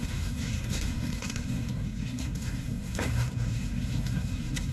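Small plastic bag crinkling faintly and in snatches as it is handled, with one sharper crackle about three seconds in.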